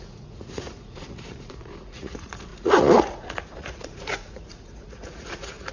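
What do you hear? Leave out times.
A new snap-and-zip sneaker and its paper tags and packaging being handled.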